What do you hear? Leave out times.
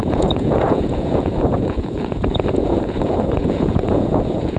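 Storm wind buffeting the microphone of a handlebar-mounted action camera as a cyclocross bike is ridden through a snowstorm, a loud, steady rush. Frequent small clicks and rattles from the bike run through it.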